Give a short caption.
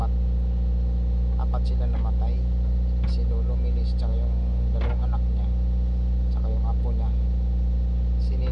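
A steady, unchanging low engine or motor drone, with voices speaking now and then over it.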